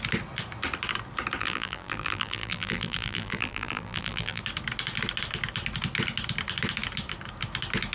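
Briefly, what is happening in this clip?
TGR Jane V2 mechanical keyboard typed on steadily and quickly, a continuous run of keystrokes with no pauses. It has lubed vintage black Cherry MX linear switches with 60 g springs on a brass plate, and lubed stabilizers.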